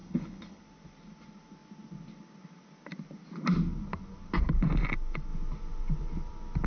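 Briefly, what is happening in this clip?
Handling noise on a camera microphone: a hand and arm rubbing and bumping against it, giving irregular thumps and low rumbling.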